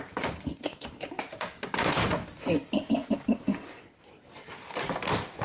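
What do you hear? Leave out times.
Paper shopping bag crackling and rustling as a cat pounces and thrashes under it, with soft knocks against the floor.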